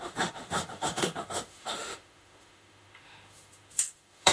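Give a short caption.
Fabric scissors snipping through cotton cloth in quick repeated cuts, with the cloth rustling.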